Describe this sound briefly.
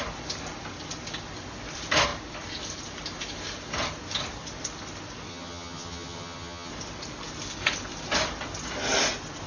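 Meatballs browning in olive oil in a frying pan: a low sizzle with scattered sharp pops of spitting oil, a few louder ones along the way.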